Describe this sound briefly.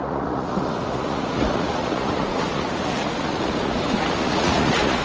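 Whitewater rapids rushing and splashing around a kayak, close up from a camera on board, with waves breaking over the bow.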